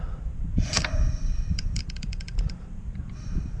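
Socket ratchet clicking in a quick run of about ten clicks, a little under halfway in, while a single-cylinder motorcycle engine with its spark plug out is turned over by hand at the crank bolt towards top dead centre. A sharp knock comes about a second in, and a low rumble runs under it all.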